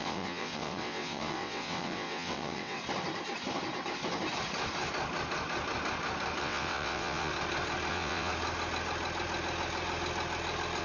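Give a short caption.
Rear-mounted Cummins 8.3-litre inline-six diesel of a Blue Bird TC2000 school bus just after a cold start.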